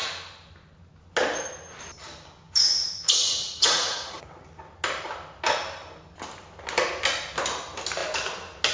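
Metal tools and metal parts clinking and tapping: repeated sharp metallic strikes at irregular intervals, each ringing briefly.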